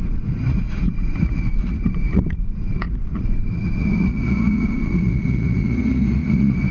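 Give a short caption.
Toyota FJ40 Land Cruiser's engine working at crawling speed, revving up and falling back again and again as the truck climbs over rock ledges.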